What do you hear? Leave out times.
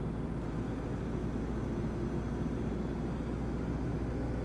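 Steady engine and road noise heard from inside a moving minivan.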